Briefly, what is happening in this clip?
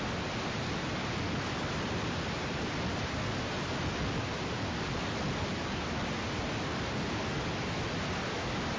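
Loud, steady static hiss, even and unbroken, with no voice or other sound heard through it.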